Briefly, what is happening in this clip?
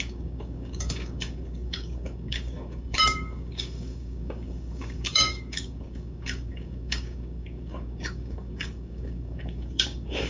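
Close-up chewing and mouth sounds of a man eating spicy mixed noodles with whelk and shiitake mushroom: many soft, wet clicks.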